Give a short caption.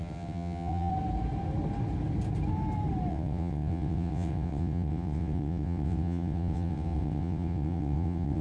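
Boeing 777-300ER's GE90 jet engines spooling up.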